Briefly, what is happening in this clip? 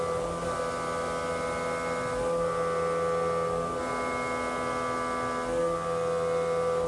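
CNC mill spindle with a 3/4-inch ball-nose backdraft end mill at 5000 RPM, taking a light finishing cut around the walls of a 4140 pre-hard steel pocket.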